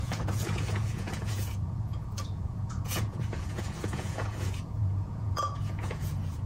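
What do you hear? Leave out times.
Small pieces of orchid bark rustling and clicking faintly as they are picked up and dropped into the pot, scattered through the whole stretch over a low, steady hum.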